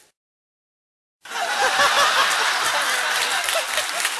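Total silence for about a second, then a theatre audience breaks into loud laughter and clapping that continues to the end.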